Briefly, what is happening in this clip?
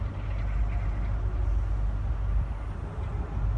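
Steady low rumble of a departing steam-hauled train, with a diesel locomotive on the rear, moving away into the distance.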